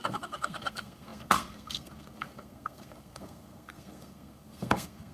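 Ring-pull tab of a small sardine can being pried and tugged with the fingers: light scraping and a couple of sharp metal clicks, about a second in and near the end, as the stiff lid resists opening. Quiet chewing underneath.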